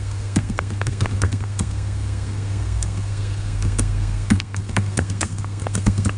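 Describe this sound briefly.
Typing on a computer keyboard: irregular keystroke clicks, in quick runs with short pauses, over a steady low hum.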